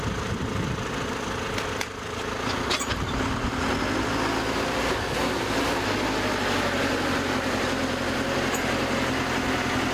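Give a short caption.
Heavy vehicle engine idling steadily.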